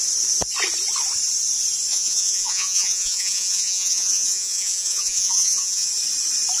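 Water trickling and dripping as a collapsible mesh fish trap is lifted out of a shallow stream, over a steady high hiss, with one sharp click about half a second in.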